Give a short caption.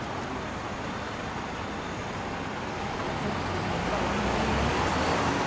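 The twin CFM56 turbofan jet engines of a Boeing P-8A Poseidon running at taxi power as the aircraft rolls past.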